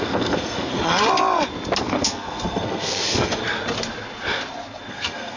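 A MAZ truck's cab door and fittings clunking as someone climbs out of the cab: several sharp knocks, the loudest near the end. The engine's low idling rumble quietens about one and a half seconds in, and a short voice-like sound comes at about the same time.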